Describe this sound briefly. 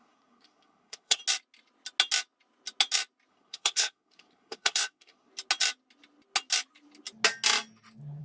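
Sharp metallic clinks and taps of small steel parts being handled: a steel pin and a turned steel cone knocking against each other, a brake disc and a steel table. They come in irregular clusters.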